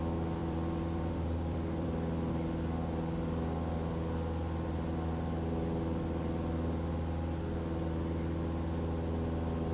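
Cessna Skyhawk's piston engine and propeller at full climb power, a steady drone heard from inside the cockpit.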